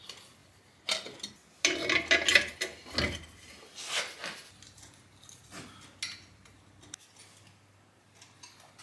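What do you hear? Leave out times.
Metal tools and parts clinking and clattering in irregular bursts as they are handled and set down.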